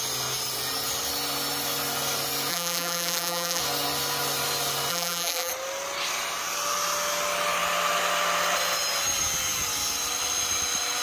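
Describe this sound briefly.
Corded angle grinder cutting through the steel diagonal struts of a car seat frame, its motor whining steadily under load.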